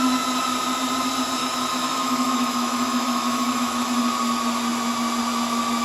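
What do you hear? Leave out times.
Cooling fans of an Arista DCS-7124SX 10GbE switch running at high speed during boot: a steady whir with a low hum and a higher whine, both drifting slightly lower in pitch as the fans begin to slow.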